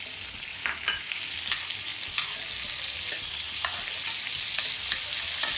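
Monkfish tail frying in butter in an enamelled cocotte: a steady sizzling hiss with scattered sharp crackles and clicks as a metal spoon moves the added butter cubes around the pan.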